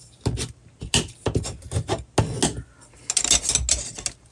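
Irregular run of light clicks and taps as cardstock and craft tools are handled.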